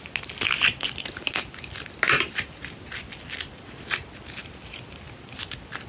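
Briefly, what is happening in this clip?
Hands handling slime add-ins and their plastic packaging and containers: crinkling, crackling and sharp clicks in bursts, with quieter pauses between them.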